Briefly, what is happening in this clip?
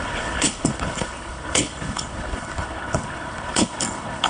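Machete blade chopping a tree branch held across a wooden post: a series of sharp, irregularly spaced chops, about eight in all.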